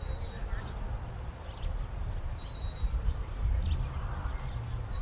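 Wind buffeting the microphone in an uneven low rumble, with a few faint bird chirps.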